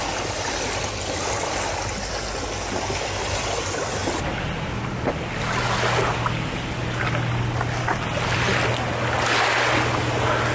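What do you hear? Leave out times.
A steady low motor hum runs under a background of open-air noise.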